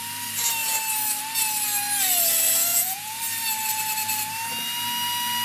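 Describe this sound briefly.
Handheld rotary tool with a cut-off wheel cutting a sheet-metal bracket: a high motor whine that keeps dipping in pitch as the wheel bites into the metal and recovering as it eases off, over a grinding hiss.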